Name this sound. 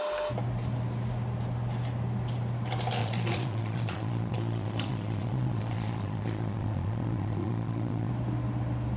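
hum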